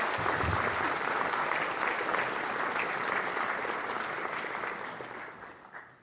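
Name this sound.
crowd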